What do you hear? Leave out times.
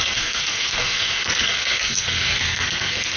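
K'nex ball machine running: a steady mechanical rattle with many sharp, irregular clicks of plastic balls and parts clattering.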